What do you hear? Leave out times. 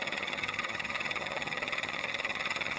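Helicopter hovering nearby, its engine and rotor running steadily.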